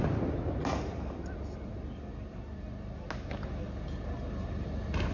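Firework mortars going off: a loud bang fades out at the start, another bang comes about a second in, and a sharp crack a little after three seconds, over a steady low rumble.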